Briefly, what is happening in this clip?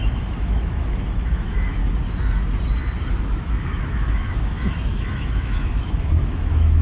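Wind buffeting the microphone.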